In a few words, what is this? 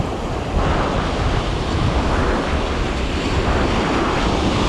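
waves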